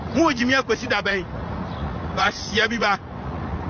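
A man speaking in two short bursts over a steady low rumble of city street traffic.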